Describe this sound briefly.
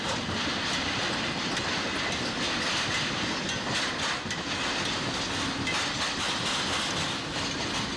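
Freight train wagons rolling past, a steady rushing noise with the wheels clicking over rail joints.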